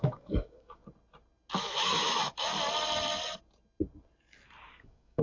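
Cordless power tool running against the engine's oil pan bolts in two bursts of about a second each, with a wavering motor whine. A few short knocks of metal and tool against the pan come before and after.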